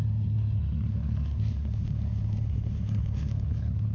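Canal hire boat's engine running steadily under way, a loud, even low hum.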